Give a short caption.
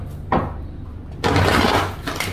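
A deck of oracle cards being shuffled by hand.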